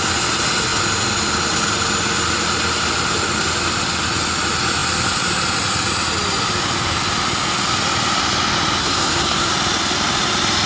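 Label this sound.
model helicopter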